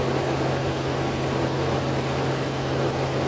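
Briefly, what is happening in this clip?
Steady drone inside a city transit bus standing in traffic: the bus's engine idling, an even low hum under a broad hiss.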